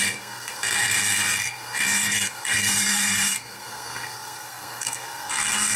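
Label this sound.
grinder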